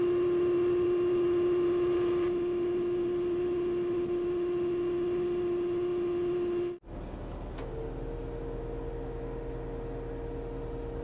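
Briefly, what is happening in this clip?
Oshkosh HET 8x8 heavy wrecker running its winch to reel in cable: a loud, steady whine over the running engine.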